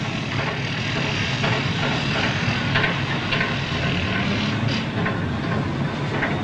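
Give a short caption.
Steady mechanical rumble and hiss of industrial machinery, with scattered metallic clanks and knocks.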